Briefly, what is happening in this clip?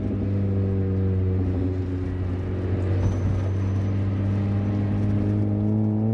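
2000 Mazda Miata's 1.8-litre four-cylinder through an Enthuza XR axle-back with a Magnaflow straight-through muffler and a straight pipe in place of the resonator, heard from inside the open cockpit. Early on it backfires on overrun.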